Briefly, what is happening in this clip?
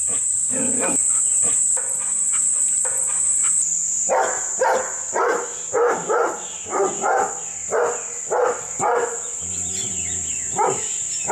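Doberman Pinscher barking aggressively.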